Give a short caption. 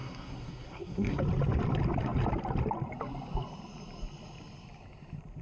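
Scuba diver's regulator exhaling underwater.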